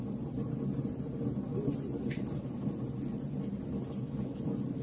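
Wood fire burning in a fireplace: a steady low rumble of flames with scattered sharp crackles and pops from the logs, one sharper crack a little under two and a half seconds in.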